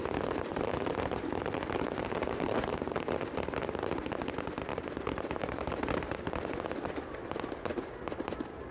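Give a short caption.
Fireworks show going off.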